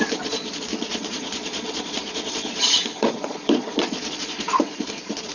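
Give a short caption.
Soft, sticky biscuit dough being worked by hand on a granite countertop: a plastic dough scraper tapping and scraping on the stone as it cuts the dough, and hands patting and rolling the pieces into logs. The sound is faint and irregular, with scattered light taps and a few sharper knocks.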